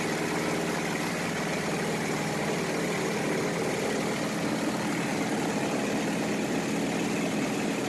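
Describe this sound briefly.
Piston engine and propeller of a vintage tandem-seat trainer aircraft, heard from inside the cockpit.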